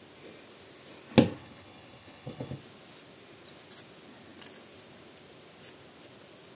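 A small white dish set down on a wooden desk with one sharp knock a little under one and a half seconds in, followed by a few softer knocks about a second later. Then faint light ticks and rustles as dried pressed petals and paper are handled on the journal page.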